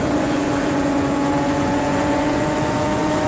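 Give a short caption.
Kawasaki ZX-6R 636 inline-four sport-bike engine running at highway speed, its pitch drifting slowly up and down with the throttle, over steady wind rush on the microphone.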